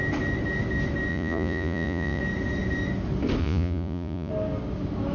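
Inside an EDI Comeng electric train standing at a platform: a steady high warning tone sounds for about four seconds over the carriage's constant hum, then the sliding doors shut with a loud thump about three seconds in.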